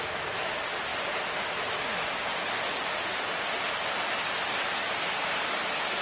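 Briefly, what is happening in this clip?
Heavy rain falling steadily in a downpour, an even hiss of rain on surfaces.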